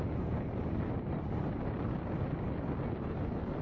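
Wind buffeting the microphone over a steady low rumble of a moving vehicle, heard while riding on an open vehicle along a road.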